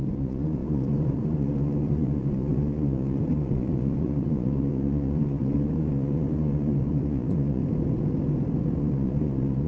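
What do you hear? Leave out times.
Steady low rumble of jet engines and airflow heard inside the passenger cabin of an Airbus A320-family airliner climbing after takeoff.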